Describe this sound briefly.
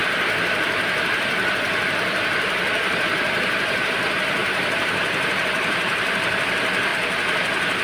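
Needle loom machines running at speed while weaving belt webbing: steady mechanical noise with constant high tones and no change in pace.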